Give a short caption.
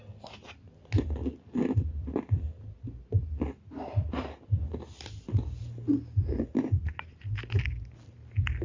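Irregular crunching and crackling close to the microphone, with low rumbling stretches.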